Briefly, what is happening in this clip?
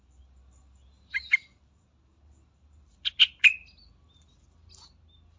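Yellow-vented bulbul calling.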